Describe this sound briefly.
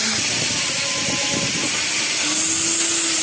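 Angle grinder with an abrasive disc grinding a metal sleeve held in pliers: a couple of sharp clicks.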